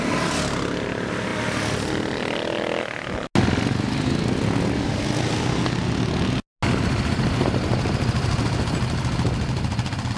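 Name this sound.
quad engine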